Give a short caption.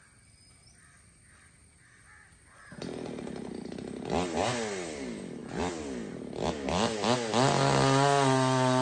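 Chainsaw cutting high up in a tree.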